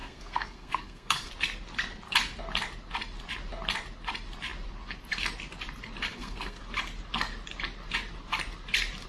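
Baby monkey sucking milk from a plastic feeding bottle: faint, quick mouth clicks of suckling, about two or three a second.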